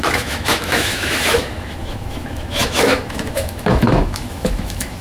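A microphone's packaging being handled and opened by hand: rubbing and scraping of box material, a rustle about half a second in, and a few knocks and clicks.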